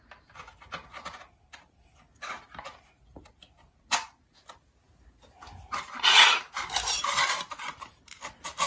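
Hard plastic toy basketball-game parts clicking and rubbing as the red backboard is pressed onto the blue hoop piece. Scattered small clicks, one sharp click about halfway through, and a longer spell of scraping in the second half.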